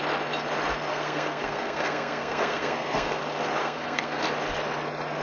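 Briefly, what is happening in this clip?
Light metallic clicks and clinks of a steel plate and tools being handled.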